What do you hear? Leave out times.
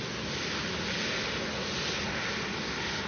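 Drag racing vehicles running at the starting line.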